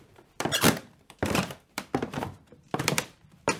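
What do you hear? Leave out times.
Footsteps of someone in slippers walking on stairs: soft footfalls one after another in a steady rhythm, in a small room.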